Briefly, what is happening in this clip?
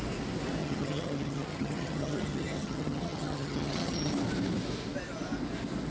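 Steady low rumble and rail noise heard inside a 1982 Comet IIM commuter coach running at speed, with scattered faint clicks from the wheels on the track.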